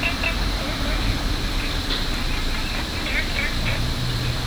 桃米溪, Puli Township - Frog sounds
Frog sounds, Next to the stream